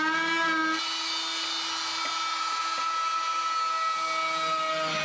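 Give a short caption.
Oscillating multi-tool running with a steady buzzing drone while its blade cuts along the base of a wall, the pitch wavering slightly with the load.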